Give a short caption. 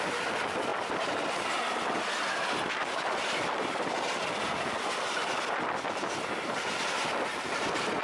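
Freight train passing close by at speed: tank-container wagons rumble and clack continuously over the rails.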